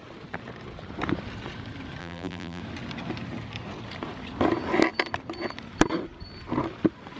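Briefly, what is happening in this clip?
Goats eating seeds off a wooden tabletop right at the microphone: a dense run of sharp clicks and knocks from lips and teeth on the seeds and boards, with snuffling breaths and low bumps.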